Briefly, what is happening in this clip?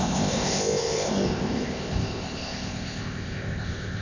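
Steady road traffic.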